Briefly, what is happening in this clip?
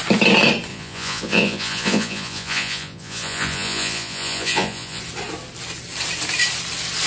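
Plastic wrap and packing paper crinkling as they are pulled off a Saladmaster stainless steel wok, with knocks and clinks of the stainless lid and pan being handled.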